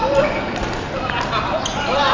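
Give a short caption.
Badminton play in a large echoing sports hall: sharp clicks of rackets hitting the shuttlecock and sports shoes squeaking on the wooden court floor, with people talking now and then.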